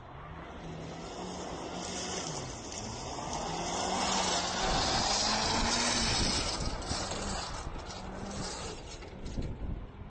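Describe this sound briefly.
Rally car engine revving hard as it passes.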